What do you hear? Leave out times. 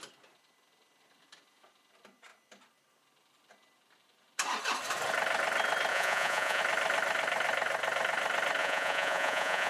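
A few light knocks and clicks.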